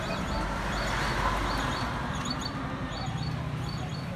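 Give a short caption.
Road traffic going by.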